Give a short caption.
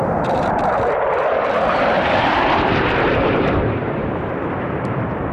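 Jet engine noise from low-flying fighter jets in a valley, with a Dassault Rafale in the opening moments.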